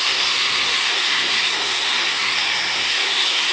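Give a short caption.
Rolls-Royce RB211-524GT turbofan on a Boeing 747-400 running steadily during a ground engine run: a loud rush of air with a steady high whine over it.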